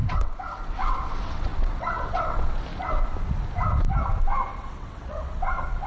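Akita Inu dog giving a run of short, high-pitched yips and whines, one every second or so, with a couple of sharp knocks.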